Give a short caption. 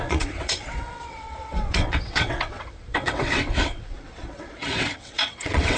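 Threaded collar nut of an adjustable steel shoring prop being turned by hand: irregular metal clinks and knocks as the steel bar through the nut strikes the nut and tube, with scraping of steel on the thread between them.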